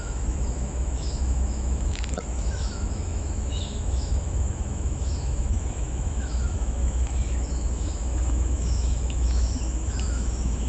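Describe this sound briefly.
Steady high-pitched insect drone, with short bird chirps scattered throughout and a low rumble underneath.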